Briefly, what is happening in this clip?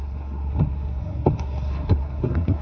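Camper van bench seat being folded down by hand: the cushions and seat frame knock and clunk.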